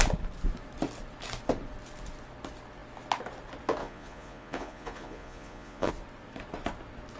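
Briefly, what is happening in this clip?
Cardboard boxes of trading cards being handled and unpacked from a cardboard master box: irregular knocks, taps and rustles.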